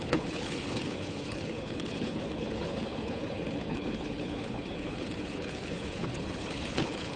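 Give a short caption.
Steady rumble of a passing freight train's cars mixed with rain falling on the car's roof and windshield.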